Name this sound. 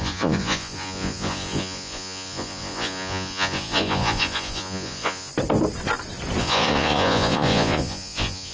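handsaw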